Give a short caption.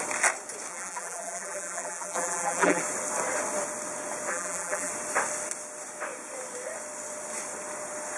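Scotch fillet steaks sizzling on a hot gas barbecue grill: a steady hiss with many small crackles.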